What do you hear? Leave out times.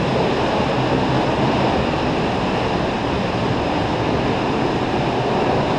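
Waterfall pouring: a steady, really loud rush of falling water heard from under the rock overhang behind the falls.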